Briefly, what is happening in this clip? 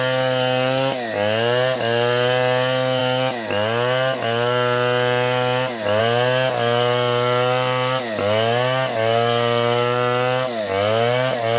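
Stihl petrol chainsaw running hard while cutting through a felled log.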